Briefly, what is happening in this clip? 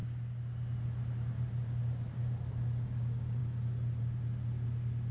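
Steady low mechanical drone of a running motor, with an even hiss over it, holding the same pitch throughout.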